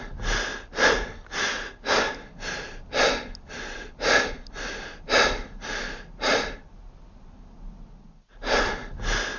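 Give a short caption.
A person breathing deep and fast.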